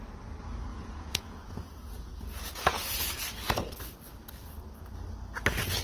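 Paper rustling and light taps as a hand handles and turns a page of a spiral-bound sketchbook, with a sharp tick near the start and scattered rustles and knocks through the middle and near the end.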